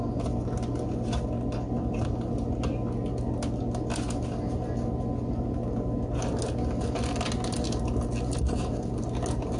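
Plastic clicks and rustling as a refrigerator's plastic control and damper housing and its wiring are handled and fitted back into place, over a steady low hum. One dull thump about three-quarters of the way through is the loudest sound.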